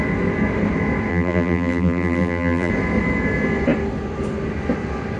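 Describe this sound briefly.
Cabin noise of a ScotRail Class 334 electric multiple unit under way: a steady rumble of wheels on rail with scattered clicks. There is also a steady whine of several pitched tones from the traction motors.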